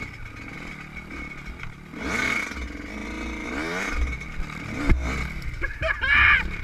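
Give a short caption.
Yamaha YZ125 two-stroke motocross bike running and revving off-road, the engine rising and falling in pitch several times, with knocks and clatter as it rides over bumps and rough ground.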